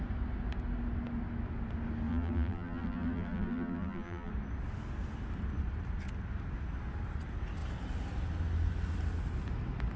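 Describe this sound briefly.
Steady low rumble of distant road traffic.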